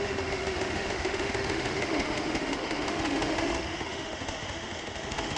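New Holland Ghazi 65 hp tractor's diesel engine running steadily under load with a fast, low pulsing beat, pulling an 11-tine cultivator through a flooded field. It drops a little in level about three and a half seconds in, then swells again near the end as the tractor comes closer.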